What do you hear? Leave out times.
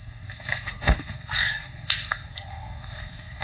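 Insects chirping steadily in an even, pulsing rhythm.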